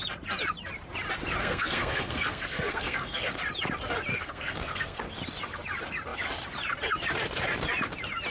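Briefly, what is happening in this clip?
A flock of young chickens calling over and over with short clucks and peeps, while the bottomless wooden chicken tractor is dragged over gravel, crunching and knocking on the stones.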